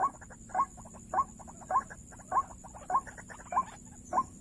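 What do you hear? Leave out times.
White-breasted waterhen calls played as a trapping lure.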